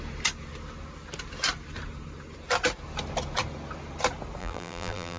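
Sharp plastic clicks from the dashboard of a 2008 Ford F-450 cab: the auxiliary switches being worked and a small dash compartment drawer pulled open, about nine separate clicks spread over four seconds. A low steady hum runs underneath.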